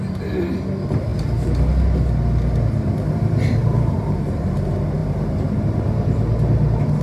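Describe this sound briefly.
City bus driving, its motor and road rumble heard from inside the passenger cabin.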